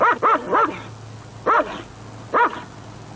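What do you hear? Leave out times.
Large caged guard dog barking aggressively.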